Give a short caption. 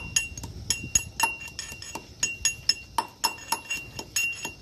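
Garlic pounded in a small stainless-steel mortar with a metal pestle.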